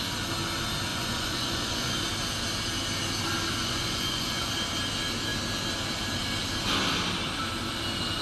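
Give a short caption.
Steady, loud industrial machinery noise filling a large fabrication hall.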